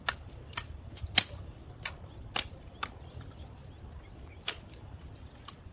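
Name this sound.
branches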